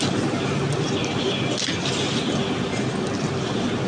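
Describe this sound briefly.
Rolling pin working samosa dough thin on a board, a soft rolling rub broken by about five short sharp knocks and clicks of the pin and board.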